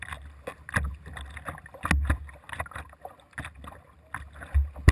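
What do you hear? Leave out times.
Kayak paddle strokes splashing and water washing along the plastic hull of a whitewater kayak, heard close up from the deck, with irregular low thumps.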